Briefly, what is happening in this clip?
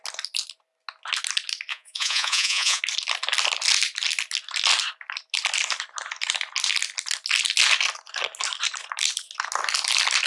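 Packaging being handled and torn open: a cardboard blind box and the crinkly printed plastic bag inside it, crinkling and rustling in irregular bursts with short pauses.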